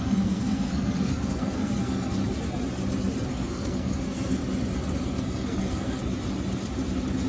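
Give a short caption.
A steady mechanical drone like an engine idling, with a low hum held at one pitch, unchanging throughout.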